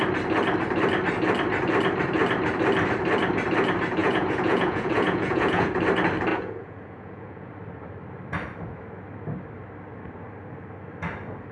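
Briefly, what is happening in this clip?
Brush-making machine running, a fast, even clatter of repeated strokes as green plastic bristles are set into a cylindrical roller brush.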